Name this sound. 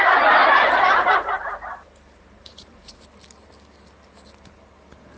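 laughter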